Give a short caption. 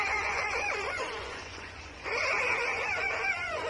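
Newborn beagle puppy crying: five long, high, wavering squeals with short breaks between them, the first and last sliding down in pitch as they end.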